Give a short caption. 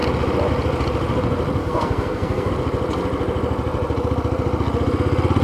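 Yamaha FZ25 motorcycle's single-cylinder engine running steadily as the bike rides along a street, heard from the rider's seat.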